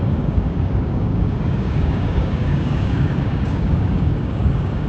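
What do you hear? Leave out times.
Steady rumble of distant urban road traffic, heaviest in the low range.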